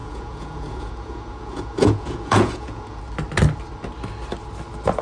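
A cardboard shipping box being cut open and handled: faint scissors snipping through packing tape, then about four sharp knocks of cardboard as the box is lifted and turned.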